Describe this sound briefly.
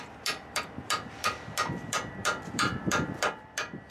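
Hammer striking the rear disc-brake caliper of an International 4700 truck.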